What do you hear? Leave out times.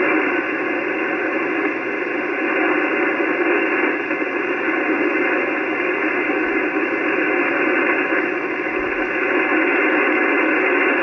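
HF transceiver's speaker giving steady 80-metre band noise and static while the receiver is tuned across the band, a hiss cut off sharply above about 3 kHz by the receive filter.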